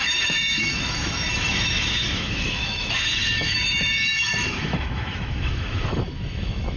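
Union Pacific freight train's tank cars rolling past close by: a heavy rumble of steel wheels on rail with sharp clicks at the rail joints. A high wheel squeal rings out at the start and again about two and a half to four and a half seconds in.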